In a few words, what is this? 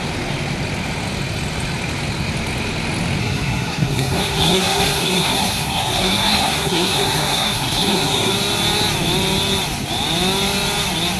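chainsaw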